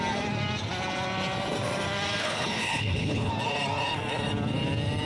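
Two racing motorcycles' engines running hard, their pitch rising and falling as the bikes go through a turn and get back on the throttle.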